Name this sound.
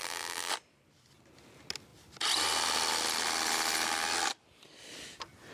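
power drill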